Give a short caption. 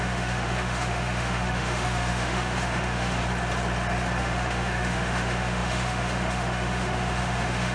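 Antonio Carraro TRX 9900 tractor's diesel engine running steadily while its rear rotary tiller churns through greenhouse soil.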